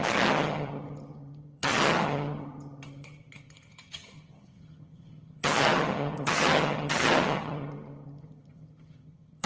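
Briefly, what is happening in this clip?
Pistol shots fired in quick strings with short pauses between. Each crack rings out in a long echo off the concrete walls of an indoor range.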